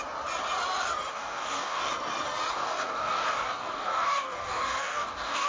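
A flock of hens clucking and calling at once, a steady overlapping chatter of many birds.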